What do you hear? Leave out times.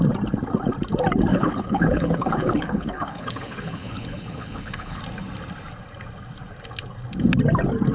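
Scuba diver breathing through a regulator underwater.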